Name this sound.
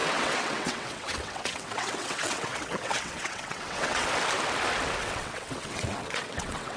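waves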